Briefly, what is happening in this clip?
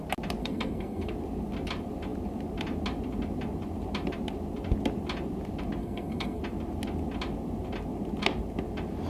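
Wood fire burning in a cast-iron woodstove, crackling with irregular sharp pops over a steady low rumble.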